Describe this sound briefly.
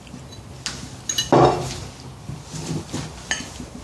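Metal fork clinking and scraping against a ceramic plate while cutting up food, with a few sharp clinks.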